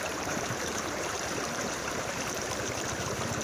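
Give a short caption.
Floodwater sloshing and rushing steadily around the legs of people wading knee-deep through it.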